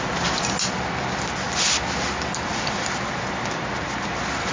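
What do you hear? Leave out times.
Clothes being put on: fabric rustles and swishes.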